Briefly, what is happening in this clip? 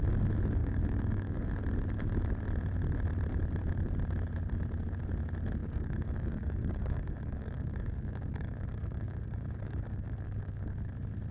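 Motorcycle engine running while riding, a steady low rumble that eases and picks up again through the ride.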